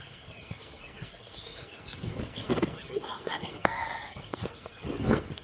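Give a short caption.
Several birds chirping and calling on and off throughout.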